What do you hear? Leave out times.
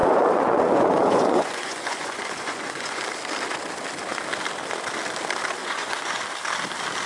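Skis scraping and chattering over hard-packed snow while skiing downhill, with a rush of wind on the microphone that swells and fades in waves.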